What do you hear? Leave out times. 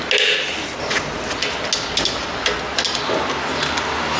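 Hand ratchet wrench on a long extension clicking in irregular runs as an alternator mounting bolt is undone, with a few sharper metal clicks.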